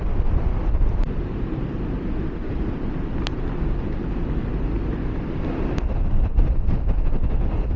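Wind buffeting the microphone: a loud, gusting low rumble that rises and falls.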